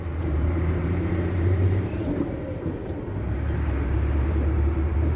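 Truck's diesel engine running under way, a steady low drone heard from inside the cab. The engine note eases about two seconds in, then comes back strong about a second and a half later.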